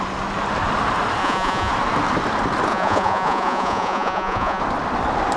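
Union Pacific freight train's diesel locomotives approaching under power, a steady rumble that grows gradually louder.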